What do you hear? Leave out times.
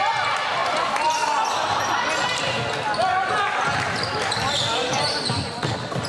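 Live indoor basketball game sound: a basketball bouncing on a hardwood court among players' and spectators' shouts and calls, echoing in a large gym.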